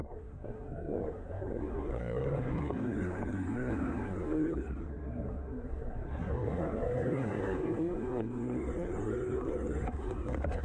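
Enduro motorcycle engine heard on board, revving hard through the gears: the pitch climbs, drops back at each shift and climbs again. A few sharp clacks sound near the end.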